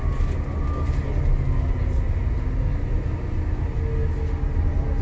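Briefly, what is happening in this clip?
Cabin noise on the upper deck of an Alexander Dennis Enviro400 MMC double-decker bus travelling at speed: a steady low drone of engine and road noise.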